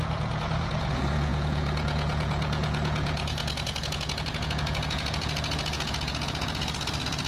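The engines of an Ursus C-335 and a Massey Ferguson 135 tractor idle side by side with a steady, even knocking beat. About a second in, the low engine note gets louder and stays that way.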